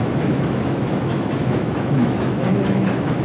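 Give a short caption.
Steady room noise in a meeting room.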